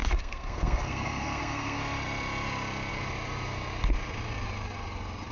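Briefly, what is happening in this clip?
ATV (four-wheeler) engine running steadily while it is ridden.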